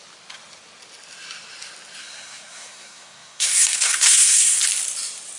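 Plastic packaging of nail products crinkling and crackling as it is handled: soft rustling at first, then a loud burst of crackling starting about three seconds in that fades over the next two seconds.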